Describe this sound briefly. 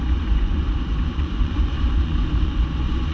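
Wind rushing over a camera mounted on a hang glider's wing in flight: a loud, steady low rumble of buffeting airflow.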